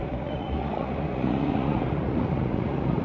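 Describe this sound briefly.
Honda Click 125i scooter's single-cylinder engine running at low speed in traffic, with road noise.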